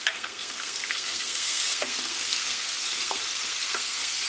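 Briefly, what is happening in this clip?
Onion paste sizzling in hot oil in a karahi while a wooden spatula stirs it, with light scraping ticks from the spatula.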